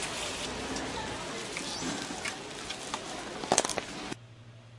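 Steady crackling noise, then a cluster of sharp clicks about four seconds in as hands press a clear plastic clamshell burger box shut. The sound then cuts to a faint low hum.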